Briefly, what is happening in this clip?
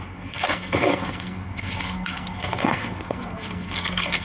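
A silicone spatula stirring and tossing smashed cucumber pieces in a plastic colander, giving irregular soft knocks and wet clacks, about six in all, over a faint steady hum.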